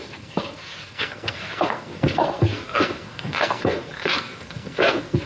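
Bread dough being kneaded by hand on a wooden table: a series of soft slaps and thuds as the dough is pushed, folded and dropped, about two a second at an uneven pace.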